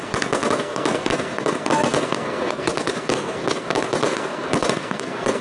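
Fireworks display firing a rapid barrage: shells launching and bursting, with many sharp bangs and pops every second and no pause.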